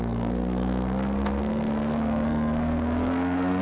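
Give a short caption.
VW-powered woods buggy's engine, heard from on board, running loud as the buggy drives a rough dirt trail.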